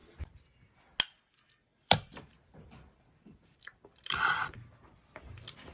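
Close-up eating sounds: chewing of cooked mallow greens, with a couple of sharp clicks of a utensil against a ceramic plate in the first half and a brief louder noisy mouthful sound a little past the middle.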